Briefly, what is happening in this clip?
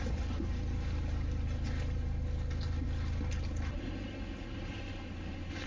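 Low engine rumble of an off-road vehicle creeping over rocks, with scattered knocks and crunches from the tyres on rock.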